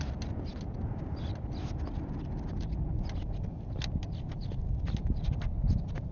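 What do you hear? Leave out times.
Footsteps crunching in fresh snow, a quick run of short irregular crunches over a low steady rumble.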